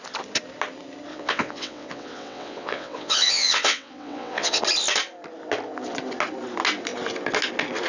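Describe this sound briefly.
Cordless drill boring pilot holes into a wooden bracket in several short runs.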